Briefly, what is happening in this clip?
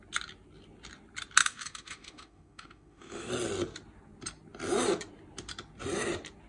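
Snap-off utility knife cutting a printed sheet along a steel ruler on a cutting mat: a scatter of sharp clicks as the knife is handled.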